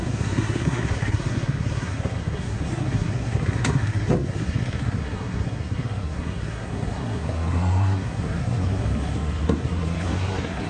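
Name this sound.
vehicle engine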